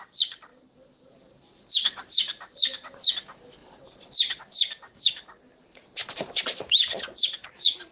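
Lutino cockatiel chirping: runs of short, sharp, falling calls, three to five at a time, with brief pauses between runs.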